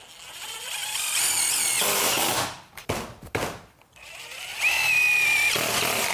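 Cordless impact driver driving screws through a metal valley flashing pan. There are two runs of a few seconds each, the first growing louder as it goes, with two sharp clicks between them.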